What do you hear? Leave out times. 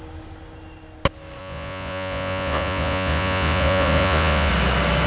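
Backhoe loader's diesel engine running, a steady low rumble with a humming tone.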